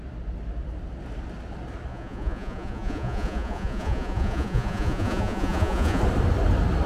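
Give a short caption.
Iveco box truck driving past on a cobbled street.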